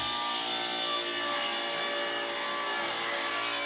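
Table saw ripping a thin strip off a wooden board: a steady whine of the spinning blade with the even noise of the cut.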